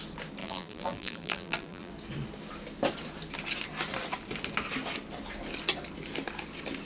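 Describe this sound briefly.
Close-up crunching and chewing of raw celery, with frequent sharp clicks and small knocks of handling at the table.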